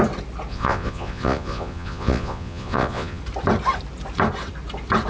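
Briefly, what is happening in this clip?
Chef's knife chopping on a wooden cutting board.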